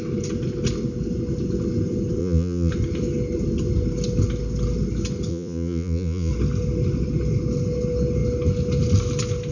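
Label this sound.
jet airliner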